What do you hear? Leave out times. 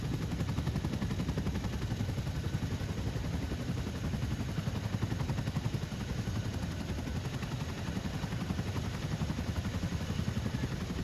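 CH-47 Chinook's tandem rotors turning while it sits on the ground, with a steady, rapid, loud chop and a faint high whine from its turboshaft engines.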